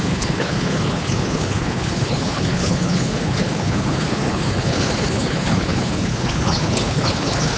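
Steady low outdoor background rumble, with a few short high bird chirps about six and a half seconds in.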